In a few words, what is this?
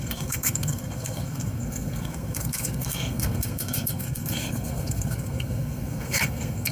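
camp stove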